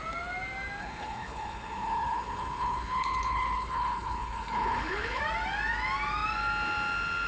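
Stepper motors of a StackShot 3X motorised pan-tilt rig whining as they play back a recorded move. One tone rises as a motor speeds up, then drifts slowly. About four and a half seconds in, a second whine rises and settles into a steady pitch as another axis starts moving.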